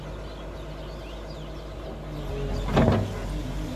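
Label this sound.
excavator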